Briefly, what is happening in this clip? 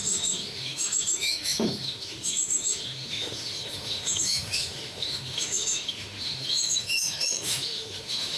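A flock of society finches, adults and young, chirping and twittering continuously in a flight cage, with many short high calls over a steady chatter.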